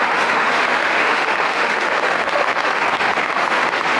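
Audience applauding: many hands clapping at once, steady throughout.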